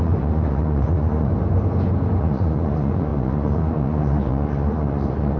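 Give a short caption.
Steady low rumble of jet airliners on the airport apron, with a constant deep hum.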